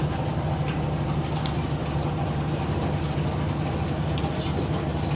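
Steady low drone and hum of ship machinery, an engine or generator running on the big ships moored alongside, unchanging throughout. A couple of faint ticks sound over it.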